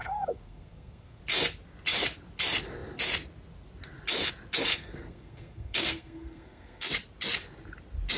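Airbrush spraying clear coat in about ten short bursts, each a fraction of a second long, from about one and a half seconds in.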